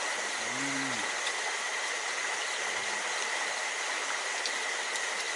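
Steady rushing of a stream, with a constant high-pitched tone over it. A short murmured voice sounds about a second in, and a single sharp click comes near the end.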